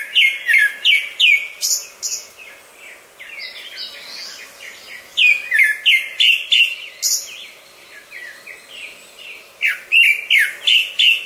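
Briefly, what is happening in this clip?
Male grey-backed thrush singing.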